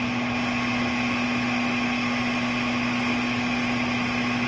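Steady electrical hum with a faint hiss: room tone, with no other sound.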